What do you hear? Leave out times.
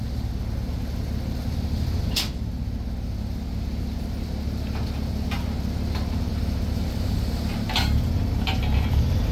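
Forklift engine running steadily under load, with several sharp knocks and clunks spread through it.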